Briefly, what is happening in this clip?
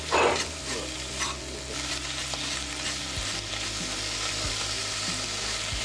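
Butter and bacon sizzling in a cast-iron skillet.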